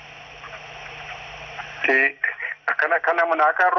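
A steady hiss with a faint low hum for about two seconds, then a man starts speaking over a narrow, telephone-quality line.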